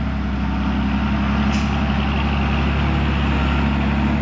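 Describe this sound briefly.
Heavy earthmoving machine's engine running and revving up and down under load, its pitch rising and falling repeatedly.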